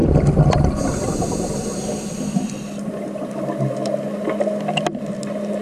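Underwater sound of a scuba diver breathing through a regulator: a loud rumble of exhaled bubbles in the first second, then a hiss of drawn-in breath, then a quieter stretch with scattered faint clicks. A steady low hum runs underneath.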